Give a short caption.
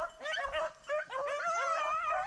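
A pack of beagles baying as they run a rabbit.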